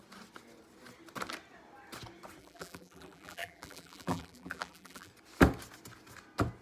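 A deck of tarot cards being shuffled by hand: irregular soft clicks and slaps of the cards, with a few sharper knocks past the middle.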